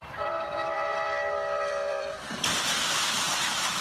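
Amtrak passenger train's air horn sounding a steady multi-note chord, cut off about two and a half seconds in by a sudden crash as the train strikes a car-transporter truck, followed by a loud continuous rush of noise as it ploughs through the wreckage.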